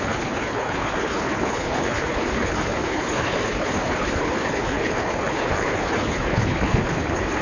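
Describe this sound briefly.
A steady rushing noise.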